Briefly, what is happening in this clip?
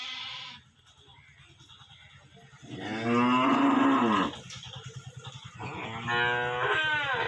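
A young calf mooing in long, drawn-out calls.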